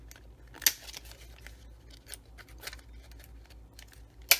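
Handheld corner rounder punch cutting through patterned cardstock, two sharp clicks: one about half a second in and one near the end, each a corner being rounded.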